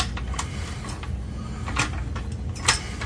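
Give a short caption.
Metal hand tools and parts clinking and tapping as they are handled under a car, with irregular sharp clicks scattered throughout over a steady low hum.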